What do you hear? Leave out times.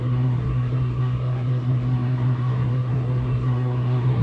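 Kubota M6040 tractor's diesel engine running steadily, heard from inside the closed cab.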